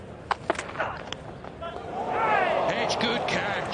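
Cricket ball struck off the bat and caught behind, heard as a few sharp knocks in the first second or so. From about two seconds in come loud shouts from the celebrating fielders, with the crowd cheering a wicket.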